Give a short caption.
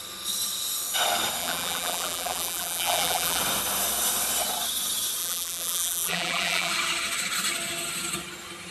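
Slitting saw on a milling machine cutting a slot into a small metal block held in a vise: a steady cutting noise with several ringing tones.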